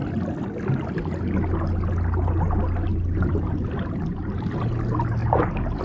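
Steady low rumble of underwater ambience, with a faint hiss of water above it and a short rising whistle about five seconds in.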